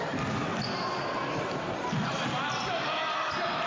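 A basketball bouncing on a gym floor, a thud every so often with the loudest about two seconds in, over the steady chatter of spectators echoing in the hall. A few short high squeaks, typical of sneakers on the court, come through now and then.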